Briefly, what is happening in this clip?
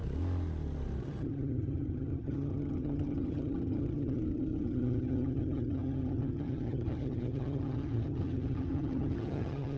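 Motorcycle engine running at speed under the rider.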